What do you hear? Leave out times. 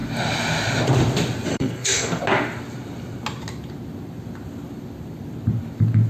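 Plastic clicks, knocks and rustling as a Fakir hand blender's housing and cord are handled and fitted back together.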